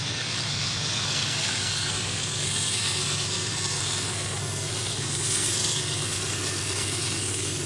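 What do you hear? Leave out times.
Pair of GE AC44i diesel-electric locomotives working hard up a grade, a low steady engine drone that grows gradually louder as they approach.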